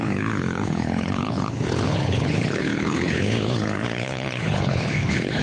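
Motocross dirt bike engines revving up and down in pitch, running continuously as the bikes ride the dirt track.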